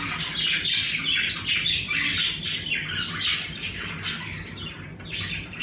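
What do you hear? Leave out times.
A flock of budgerigars chattering and chirping nonstop, a dense stream of quick, high, scratchy calls.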